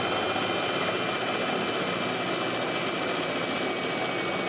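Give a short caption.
Power drill driving a self-tapping sheet metal screw into the sheet-steel floor panel.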